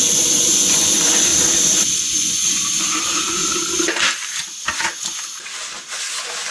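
Water heating on a stove: a steady hiss that drops away about two seconds in, followed by a few sharp clicks and knocks, the loudest about four seconds in.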